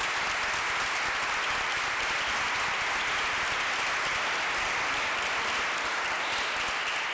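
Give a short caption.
Audience applauding.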